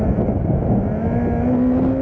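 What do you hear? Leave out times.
Kawasaki Z900's 948 cc inline-four engine running under way, heard with steady wind rush on the microphone.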